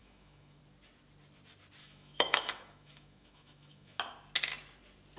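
Small wooden offcuts handled and set down on a workbench and plywood board. After a quiet start come a handful of short knocks, the loudest near the end.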